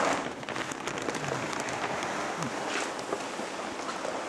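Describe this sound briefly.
Perlite dry levelling fill pouring out of a plastic sack onto the floor.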